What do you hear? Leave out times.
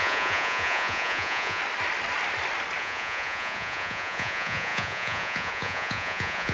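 Applause from a crowd, slowly fading.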